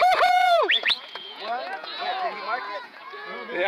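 A man's loud, drawn-out celebratory shouts after a soccer goal, cutting off about a second in, followed by quieter overlapping shouts and calls from several people on the field.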